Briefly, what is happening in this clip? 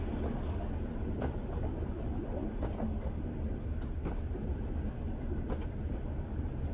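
Class 205 'Thumper' diesel-electric multiple unit running along the line: the steady throb of its English Electric diesel engine with the rumble of the wheels. Short sharp clicks come irregularly as the wheels pass over the rail joints.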